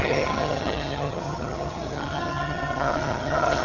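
Background voices talking and calling out across a large sports hall, with a few soft thuds.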